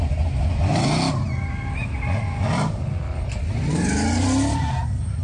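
Classic Oldsmobile Cutlass's engine revved three times as it drives past, each rev a rising pitch with a rush of exhaust noise, the last one longest, over a steady low engine rumble.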